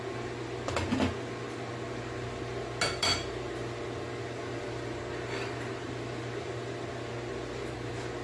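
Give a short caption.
A metal spoon knocking against a pan while stirring rice into curry.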